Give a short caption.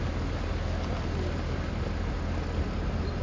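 Mobile crane's engine running steadily under load, a constant low hum with a broad mechanical rumble.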